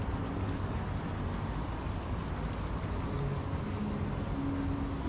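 Steady, even hiss of background noise, with a few faint low tones in the second half.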